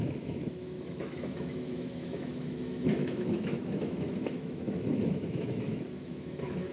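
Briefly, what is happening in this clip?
Yanmar mini excavator's diesel engine running steadily under hydraulic load as its bucket drags and spreads dirt, with scraping surges and a few clunks from the bucket and arm.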